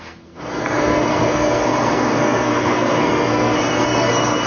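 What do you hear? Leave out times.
Table saw running and cutting a rabbet along a wooden board.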